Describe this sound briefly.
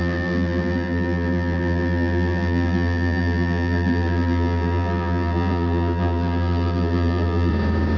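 Cabin noise of a Eurocopter AS332 Super Puma twin-turbine helicopter in flight: a steady drone with several high whining tones held constant over it.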